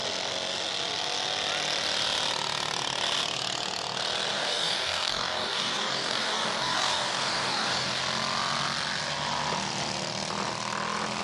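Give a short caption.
Several racing lawn mower engines running hard at once, their pitch rising and falling as they lap a dirt oval.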